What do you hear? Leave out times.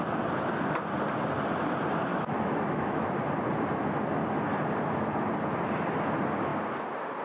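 Conveyor belts and sorting machinery of an optical waste-sorting plant running: a steady mechanical rumble and hiss with a few faint clicks.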